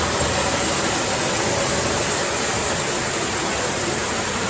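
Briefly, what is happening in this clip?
LGB F7 G-scale model diesel locomotives running on the layout track: a steady rolling hiss and rumble.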